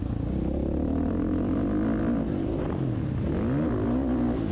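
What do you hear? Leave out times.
Dirt bike engine heard from the rider's own position while riding a dirt trail, its pitch rising and falling with the throttle and gear changes. A few brief sharp clicks or knocks cut through now and then.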